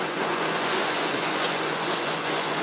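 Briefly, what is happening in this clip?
Running machinery of a polystyrene foam food-container production line: a steady loud din with a low hum.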